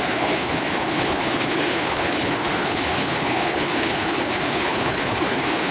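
Heavy rain falling: a steady, even hiss of drops.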